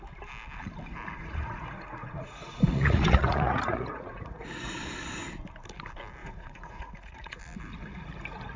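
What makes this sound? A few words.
scuba bubbles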